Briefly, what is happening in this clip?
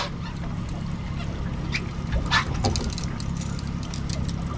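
Honda outboard motor running steadily at trolling speed, a low even drone with water and hull noise. A few sharp clicks and knocks cut in now and then.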